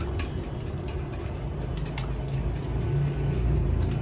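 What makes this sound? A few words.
plant handling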